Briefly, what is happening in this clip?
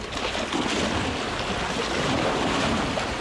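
Sea waves washing against shoreline boulders, with wind on the microphone as a steady low rumble.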